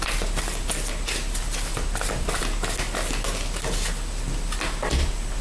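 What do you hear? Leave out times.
A deck of oracle cards being shuffled by hand: a faint, irregular run of soft card flicks and clicks.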